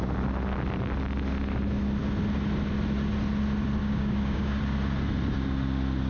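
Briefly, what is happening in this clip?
Motorcycle engine running at a steady cruise, with wind rushing over the microphone.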